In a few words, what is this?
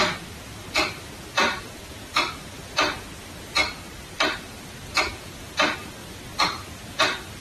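cuckoo clock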